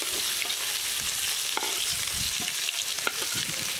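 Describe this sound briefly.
Fish pieces frying in hot oil in a kadai: a steady sizzle with frequent sharp clicks and pops.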